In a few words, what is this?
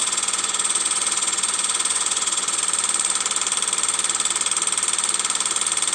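drone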